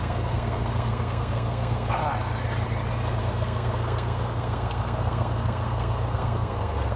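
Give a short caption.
Cessna 172's single piston engine and propeller running steadily at taxi power, heard from inside the cabin.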